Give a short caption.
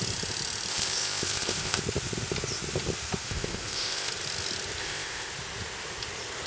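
Wind buffeting the microphone of a camera riding along on a road bicycle, a gusty low rumble over the hum of tyres on pavement, with a few small knocks from the bike going over bumps.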